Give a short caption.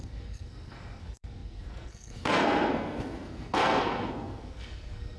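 Baseball smacking into a catcher's mitt.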